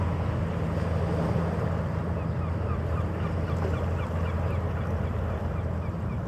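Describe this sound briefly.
Steady low drone of the cruise ship Pacific Explorer's engines and machinery, with wind buffeting the microphone and a wash of harbour water.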